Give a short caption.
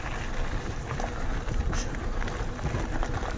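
GT Pantera Elite mountain bike rolling over a gravel dirt trail: tyres crunching on the gravel and the bike rattling with scattered clicks, under a steady rumble of wind on the microphone.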